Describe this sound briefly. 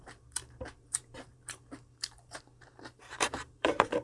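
A person chewing crisp vegetables from a cabbage and perilla-leaf wrap, close to the microphone. It is a continuous run of crunches.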